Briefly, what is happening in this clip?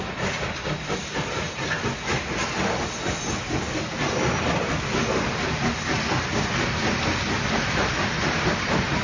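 0-6-0 steam locomotive and its passenger cars crossing a steel truss bridge: a continuous rumble with clattering wheels.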